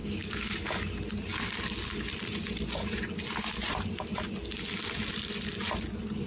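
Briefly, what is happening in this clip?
Floam, slime packed with small polystyrene beads, being squeezed and kneaded by hand, giving dense crackling and crunching clicks in uneven clusters.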